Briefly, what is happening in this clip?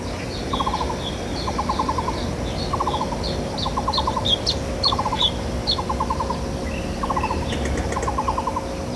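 Birds calling.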